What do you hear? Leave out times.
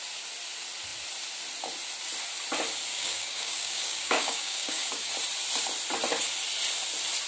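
Prawns, cluster beans, sprouted gram and sprouted small onions sizzling as they light-fry in butter in a frying pan, a steady hiss.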